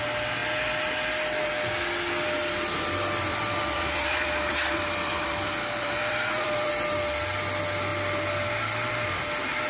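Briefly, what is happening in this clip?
Vacuum cleaner running steadily with a constant whine, its hose nozzle drawn over a car's bare floor to pick up dust and grit.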